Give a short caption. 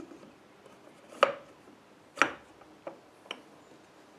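Steel parts of a drill-press XY table, a threaded lead screw and its bearing blocks, clinking and knocking against each other and the bench as they are handled and fitted. There are about ten sharp clicks at uneven spacing, some close together.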